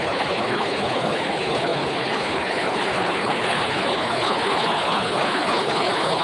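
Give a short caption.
Steady rush of white water over a rocky stream's rapids and small waterfalls.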